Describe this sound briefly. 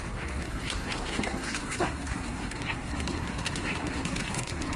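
Mute swans and their cygnets dabbling and feeding at the water's surface: many small bill clicks, nibbles and splashes, with soft waterfowl calls now and then.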